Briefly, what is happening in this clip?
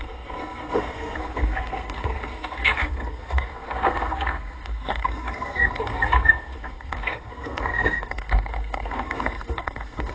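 Wind buffeting the microphone over the rush of water along a sailboat's hull, with crew working lines and winches during a manoeuvre.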